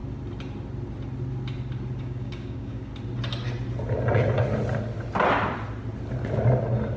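Hands and tools working on a bicycle's pedals. Faint scattered clicks are followed, from about three and a half seconds in, by rustling and knocks. One sharp clack about five and a half seconds in is the loudest sound.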